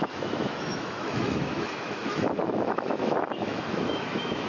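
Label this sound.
jet airliner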